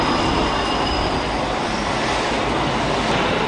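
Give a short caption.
A train passing with its wheels squealing.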